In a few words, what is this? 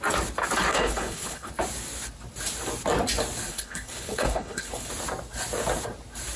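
window blind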